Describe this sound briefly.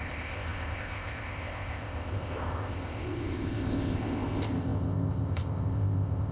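A school bus engine idling steadily, heard from inside the cab.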